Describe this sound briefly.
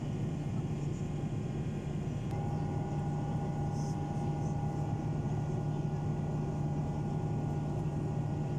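Steady cabin noise of a jet airliner in cruise, heard at a window seat beside the wing's turbofan engine: a constant low hum and rushing roar.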